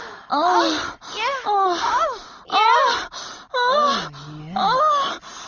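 A voice retching and vomiting: about six gagging heaves, each a short groan that bends in pitch, roughly one a second.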